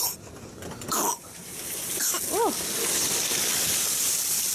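Heavy rain pouring down, a loud steady hiss that swells up about two seconds in and then holds. A couple of knocks from handling the camera come first, and a brief squeak in the middle.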